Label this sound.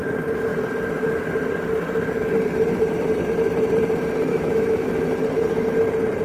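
model engine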